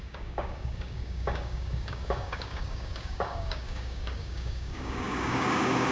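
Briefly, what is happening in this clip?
Low wind rumble on the microphone with a few short clicks.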